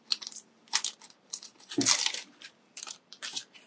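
A clear plastic sleeve being opened and pulled off a sticker pack: a string of short crinkles and rustles, the loudest about halfway through.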